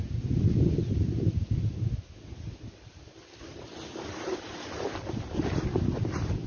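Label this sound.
wind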